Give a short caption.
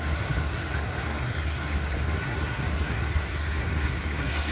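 Diesel multiple-unit train standing at the platform with its engines idling.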